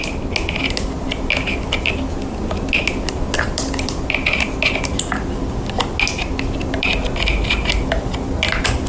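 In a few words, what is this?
finger tapping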